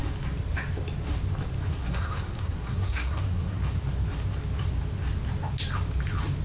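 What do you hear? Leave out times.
Hard pink-coloured ice being bitten and chewed: irregular sharp crunches and cracks, over a steady low hum.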